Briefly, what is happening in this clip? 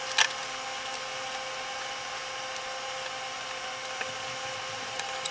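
Fingers pressing and rolling small pieces of dough across a board to shape cavatelli, with soft scrapes and scattered taps, over a steady hum.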